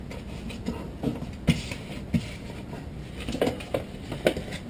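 Paper instruction leaflets being handled and shuffled: faint rustling with a few soft crinkles and taps, the sharpest about one and a half seconds in.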